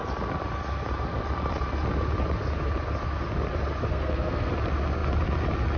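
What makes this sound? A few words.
scooter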